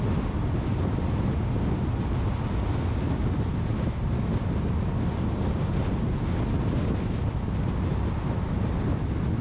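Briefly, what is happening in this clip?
Steady wind rush and road noise of a car travelling at freeway speed, picked up by a camera mounted on the outside of the hood: a dense low rumble with a thinner hiss above it and no changes.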